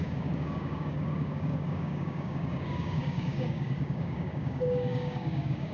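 Cummins ISL9 diesel engine of a 2011 NABI 40-SFW transit bus running, heard from inside the bus: a steady low rumble with a faint whine that eases down in pitch, and a brief higher tone about four and a half seconds in.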